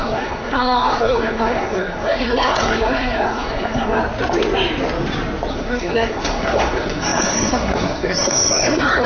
Perugia, Italia - under the Sciri tower
ambience of the street, workers, students walking and talking, birds
[XY: smk-h8k -> fr2le]
Perugia, Italy, 21 May 2014